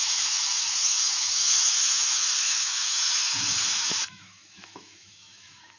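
Cold milk poured into a hot pan of ghee-roasted oats, hissing and sizzling loudly as it hits the hot fat, then cutting off abruptly a little over four seconds in.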